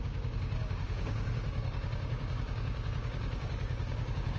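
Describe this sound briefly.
Motorcycle engine, a Kawasaki Versys 650 parallel twin, running steadily and heard close to the bike.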